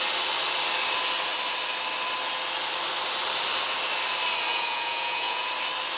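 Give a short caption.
A drill press runs steadily while boring plywood.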